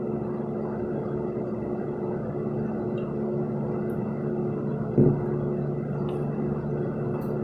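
Steady background hum with a few fixed tones, and one short, sharp knock about four and a half seconds in.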